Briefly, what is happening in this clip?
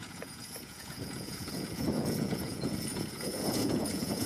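Hooves of a four-horse hitch of Belgian draft horses trotting, pulling a wheeled carriage, a dense run of quick hoofbeats.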